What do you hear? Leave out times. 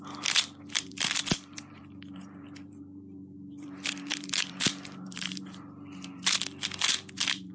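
Valk 3 M magnetic speedcube being turned quickly by fingers.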